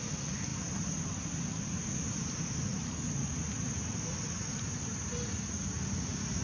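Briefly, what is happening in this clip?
Steady outdoor background noise.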